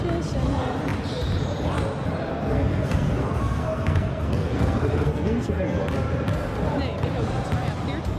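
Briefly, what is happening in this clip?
Several basketballs bouncing on a wooden sports-hall floor during dribbling drills, many sharp bounces overlapping, with indistinct voices throughout.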